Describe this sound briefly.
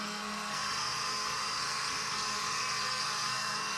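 Homemade air-to-water heat pump running, a steady electric hum and buzz from its compressor and circulating water pump.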